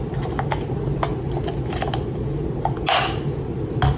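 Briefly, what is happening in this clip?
Small plastic objects being handled: scattered light clicks and taps over a steady low hum.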